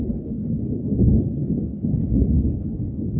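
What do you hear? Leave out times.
Thunder rolling.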